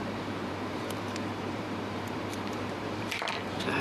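Small handling sounds of fishing tackle over a plastic cutting board: a few faint ticks, then a sharp click a little past three seconds in and a smaller one near the end, over a steady room hum.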